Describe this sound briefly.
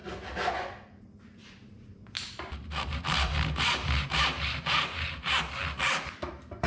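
Hand backsaw with a brass back cutting a small piece of wood with quick back-and-forth strokes. The strokes come in short spells with brief pauses between them.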